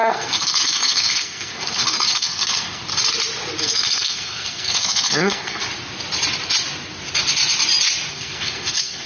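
Sandpaper rubbed back and forth over a soldering iron tip: a run of short rasping strokes, roughly one a second. It is scouring the black oxide layer off the tip so that the tip will take solder again.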